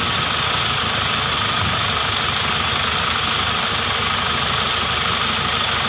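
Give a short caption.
An engine running steadily with an even low chug, under the continuous hiss and splash of a heavy jet of pumped water from a large hose pipe striking a tractor's tyre.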